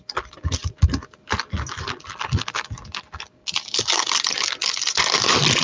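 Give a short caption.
Foil-wrapped football card packs clicking and tapping as they are shuffled and stacked on a tabletop.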